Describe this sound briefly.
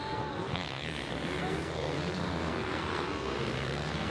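Motocross bike engines revving hard and shifting through the gears, the pitch climbing and dropping again and again.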